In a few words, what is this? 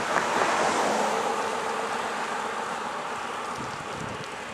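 wind noise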